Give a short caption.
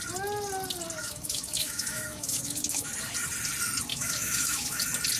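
Water running from a tap and splashing over a bunch of fresh coriander being rinsed by hand, draining into a sink.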